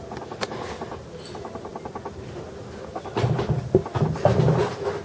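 Handling noise: soft bumps and rustles from a hand holding a crested gecko close to the microphone, loudest for a couple of seconds from about three seconds in, over a steady low hum.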